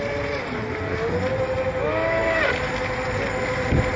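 Whine of the electric motors and propellers on a small homemade RC airboat built from a 250-size quadcopter's motors and props, on a high-speed pass; one steady pitch that dips slightly and recovers. A short knock about two and a half seconds in and a louder thump about four seconds in.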